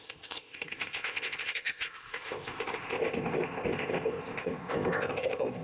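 Irregular clicking, clinking and scraping of parts and tools being handled, with many short knocks that grow busier about halfway through.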